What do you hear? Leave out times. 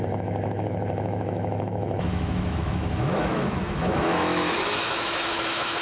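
Twin-turbocharged 572-cubic-inch Chrysler Hemi V8 in a 1968 Dodge Charger running as the car is driven on the street: a steady rumble, with the pitch rising and falling with the revs several times.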